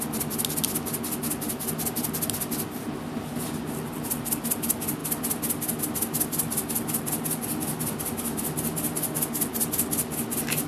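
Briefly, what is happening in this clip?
Small shaker bottle of candy sprinkles shaken hard and fast.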